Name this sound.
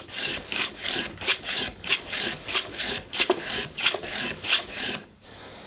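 hand plane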